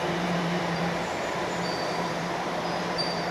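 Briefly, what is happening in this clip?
Toronto Rocket subway train pulling into an underground station and slowing to a stop, a steady rumbling noise that peaks as the train passes.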